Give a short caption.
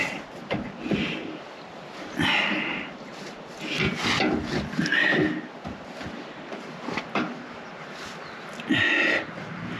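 A van's hand-cranked jack being wound up under a trailer as it takes the load.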